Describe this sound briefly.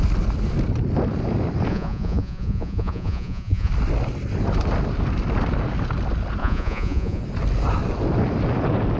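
Wind buffeting the microphone of a bike-mounted action camera, over the rumble and rattle of a mountain bike rolling fast down a rough dirt trail. The noise is continuous and uneven, surging and easing without a break.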